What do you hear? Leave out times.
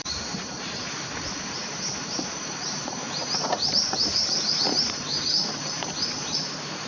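A small bird singing a long series of short, high chirps over a steady high tone.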